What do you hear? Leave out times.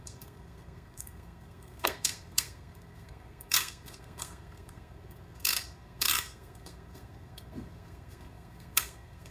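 Scattered short crinkles and scuffs of split-backed airtight tape (pro clima Tescon Profil) and its paper backing being handled and pressed by hand onto a membrane around a timber joist end.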